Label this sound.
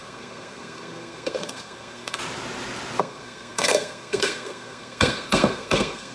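microwave oven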